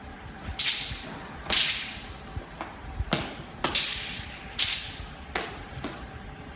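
A four-section martial-arts weapon (si tuan dou) swung hard through the air, giving about six sharp swishes roughly a second apart, each fading quickly.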